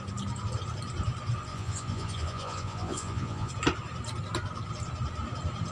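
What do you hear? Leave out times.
Close mouth sounds of eating with the fingers: chewing, lip-smacking and finger-sucking, heard as scattered wet clicks. Under them runs a steady low hum with a thin steady whine.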